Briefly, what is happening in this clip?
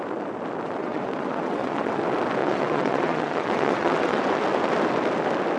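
Wind rushing over the handlebar-mounted camera's microphone, mixed with the running of a Buell XB9SX's air-cooled V-twin engine, on the move.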